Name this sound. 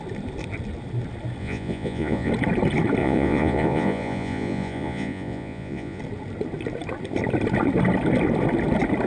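diver bubbles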